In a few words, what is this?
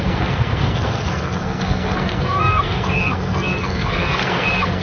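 ship engine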